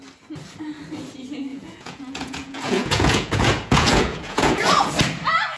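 Large latex balloon squashed under two people sitting and bouncing on it: a drawn-out rubbing squeak first, then a run of heavy thuds and squeaks from about two and a half seconds in.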